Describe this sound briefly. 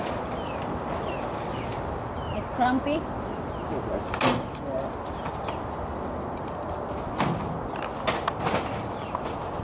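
A few sharp knocks over steady background noise.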